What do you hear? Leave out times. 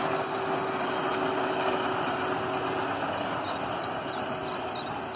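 New Holland T7 tractor running with a New Holland BigBaler large square baler working behind it, a steady mechanical running noise of engine and baler.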